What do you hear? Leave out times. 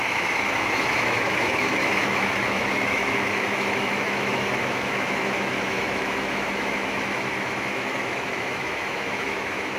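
Coach buses idling in a depot: a steady diesel engine hum with a constant hiss.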